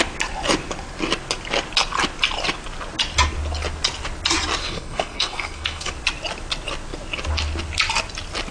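Close-up mouth sounds of a person eating instant jjajang noodles: chewing and wet smacks, with irregular clicks of metal chopsticks against the bowl and pot.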